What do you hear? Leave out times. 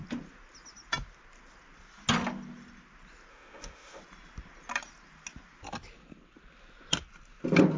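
Hand digging tools striking and scraping earth and stones, an irregular run of knocks and thuds.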